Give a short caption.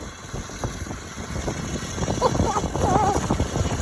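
Sled being towed fast over snow behind an adaptive e-bike: runners and tyres hiss and scrape over the snow with many small bumps and rattles.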